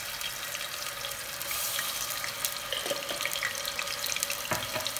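Ginger-garlic paste sizzling in hot mustard oil in an aluminium pressure cooker, a steady hiss with small crackles. A couple of light knocks come about three and five seconds in.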